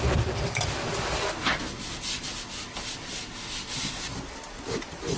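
Sheets of paper rustling and tapping on a desk, then a pen scratching across paper in soft, repeated short strokes.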